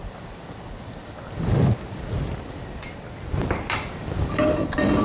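Cookware and utensils being handled on a kitchen counter as cooking begins. A soft brushing noise comes about one and a half seconds in, then a few light knocks and clinks near the end.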